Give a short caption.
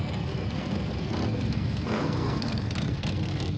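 Several Harley-Davidson touring motorcycles, with V-twin engines, running at low speed as they roll slowly past. Their engines make a steady low-pitched drone.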